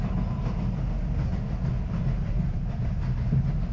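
R62A subway train running at speed between stations, heard from inside the lead car: a steady low rumble with wheels clicking over the rail joints.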